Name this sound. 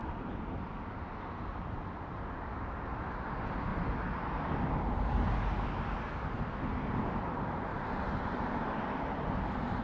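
ambient noise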